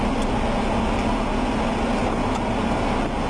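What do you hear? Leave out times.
A car driving along at road speed, heard from inside the cabin: steady engine hum and tyre and road noise.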